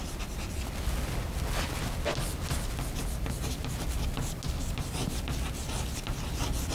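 Chalk writing on a blackboard: irregular taps and short scratches as words are written out, over a steady low hum.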